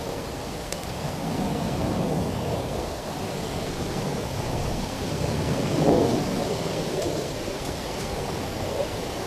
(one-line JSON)
{"title": "berlin wall of sound-near vivantes klinikum j.dickens160909", "latitude": "52.57", "longitude": "13.15", "altitude": "34", "timezone": "Europe/Berlin"}